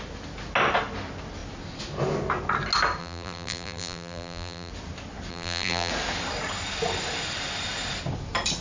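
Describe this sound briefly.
Chopsticks click against a ceramic bowl while stirring dipping sauce.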